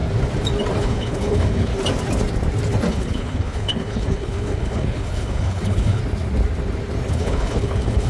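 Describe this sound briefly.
A vehicle driving: engine drone and road rumble.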